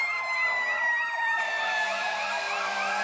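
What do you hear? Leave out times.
Several fire truck sirens sound at once as the trucks pass in a line, their wails and yelps overlapping and some long tones slowly falling in pitch.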